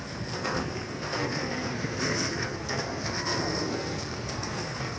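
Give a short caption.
Freight train's container flat wagons rolling past close by, wheels clattering on the rails, with a steady high-pitched wheel squeal.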